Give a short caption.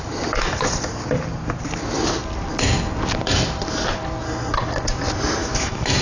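Metal clanking and scraping as steel jack stands are pulled out from under the car, with ringing after the knocks.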